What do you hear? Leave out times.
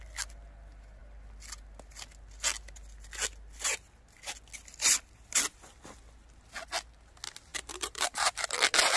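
Plastic cling film being pulled off its roll and stretched round a tree graft to seal it airtight.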